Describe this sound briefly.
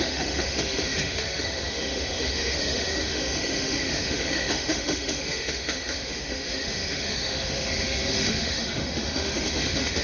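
Long freight train rolling past: a steady rumble of wheels on rail, broken by clusters of clicks as the wheels cross rail joints.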